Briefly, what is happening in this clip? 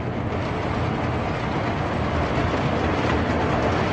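Lionel #44 USMC missile launch train, the modern TMCC reissue, rolling on O-gauge three-rail track.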